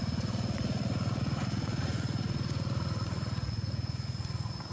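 Motorcycle engine passing on the road, a low pulsing rumble that swells and then fades away. A sharp click sounds right at the start.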